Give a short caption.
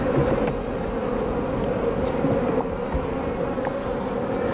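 Honey bees buzzing in a loud, steady hum around an opened beehive.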